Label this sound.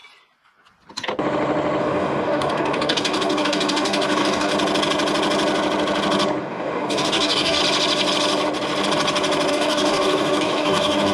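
wood lathe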